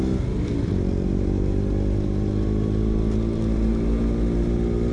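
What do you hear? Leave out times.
Vespa PX 150's single-cylinder two-stroke engine running through a DRC Victory racing exhaust, its revs climbing and falling, with a few sudden drops in pitch.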